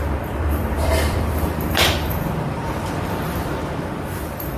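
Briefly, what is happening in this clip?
Rolling pin working a sheet of shankarpali dough on a rolling board.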